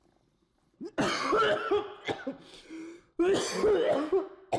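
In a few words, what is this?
cough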